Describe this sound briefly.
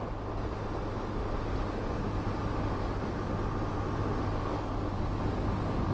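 Yamaha Fazer 250's single-cylinder engine running at a steady highway cruise, mixed with the steady rush of wind and road noise over the rider's microphone.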